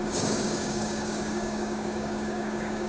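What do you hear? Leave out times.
Trolleybus heard from inside the cabin: a steady electrical hum with a couple of held tones from its motor and electrical equipment.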